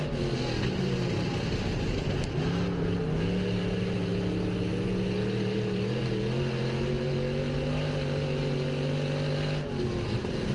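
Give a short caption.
IMCA stock car's V8 engine at racing speed, heard from inside the cockpit.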